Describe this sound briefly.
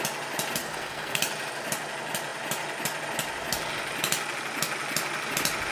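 Small Chinese four-stroke model hit-and-miss engine running on the bench, with a fast, steady clatter of firing strokes and valve clicks.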